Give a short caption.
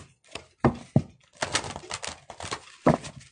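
A deck of oracle cards being shuffled by hand: a series of sharp slaps and taps of the cards.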